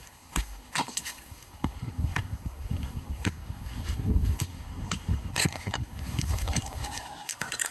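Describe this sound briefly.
Wood being worked by hand.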